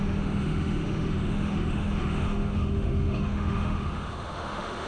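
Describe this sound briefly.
Suzuki Smash 115 motorcycle's small single-cylinder four-stroke engine running steadily while riding, with road and wind noise.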